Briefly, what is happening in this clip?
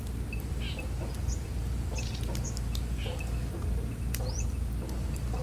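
Birds chirping in short scattered calls.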